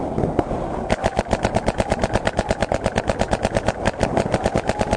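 Paintball marker firing a long rapid string of shots, about ten a second, starting about a second in.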